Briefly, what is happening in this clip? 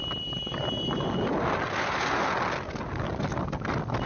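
Wind rushing over the microphone of a camera riding on a moving motorcycle, with the motorcycle engine running underneath.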